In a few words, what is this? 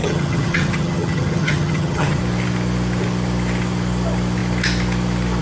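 machinery hum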